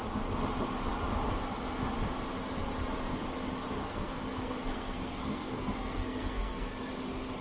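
Ride noise inside a Siemens S200 light rail vehicle in motion: steady rumble of wheels on track with a low hum. In the second half a faint high whine falls slowly in pitch.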